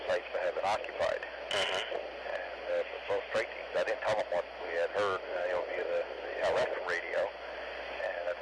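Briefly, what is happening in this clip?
A man talking in an old, noisy taped phone call, his voice thin and muffled.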